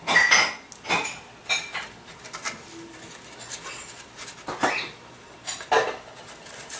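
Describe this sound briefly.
Irregular clicks, clinks and light knocks of small metal parts and hand tools being handled against a wooden model glider fuselage on a workbench.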